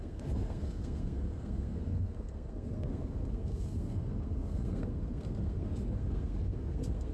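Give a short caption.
Four-wheel-drive vehicle fording a river, heard from inside the cabin: a steady low rumble of the engine and of water churning against the wheels and underbody, with a few faint clicks.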